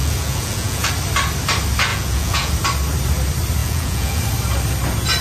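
Oxy-fuel cutting torch hissing steadily with a low rumble as it cuts through steel plate. A quick run of about six short sharp clicks comes between a half and two and a half seconds in, and one more near the end.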